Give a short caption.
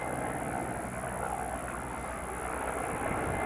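Mi-8 helicopter's twin turboshaft engines and main rotor running in flight as it flies over: a steady low rotor drone with engine noise, slowly growing louder.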